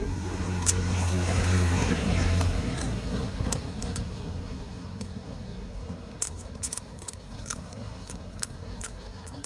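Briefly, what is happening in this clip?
Road vehicles passing close by.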